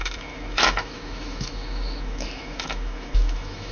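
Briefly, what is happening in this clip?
Rotary tool with a thin cut-off wheel grinding into rusted steel.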